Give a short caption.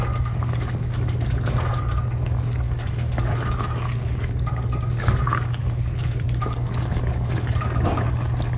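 Spaghetti simmering in a brothy tomato sauce in an enamelled cast-iron pot, stirred and tossed with wooden chopsticks, with scattered soft clicks of the chopsticks against the pot. A steady low hum runs underneath.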